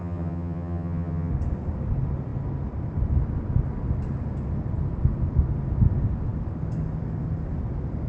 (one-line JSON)
{"title": "Fourth St, Berkeley, CA, USA - Industrial District, Cars Passing", "date": "2014-08-10 11:33:00", "latitude": "37.87", "longitude": "-122.30", "altitude": "4", "timezone": "America/Los_Angeles"}